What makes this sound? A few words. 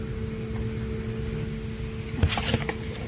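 machinery hum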